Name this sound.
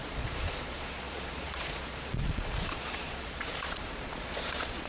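insects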